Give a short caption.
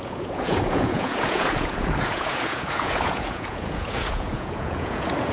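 Floodwater splashing and sloshing as a person wades quickly through it, in repeated surges, over a steady rush of storm wind.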